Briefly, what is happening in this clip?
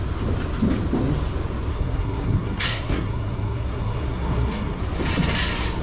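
Steady low rumble of outdoor urban background noise, under a hiss that swells and fades several times, with a few sharp knocks.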